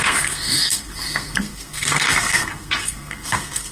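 Magazine pages being turned and pressed flat by hand: a string of short paper rustles and swishes.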